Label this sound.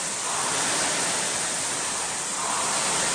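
rowing machine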